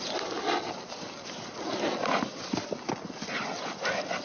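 Hoofbeats of several horses trotting and cantering over grass close by: irregular dull knocks.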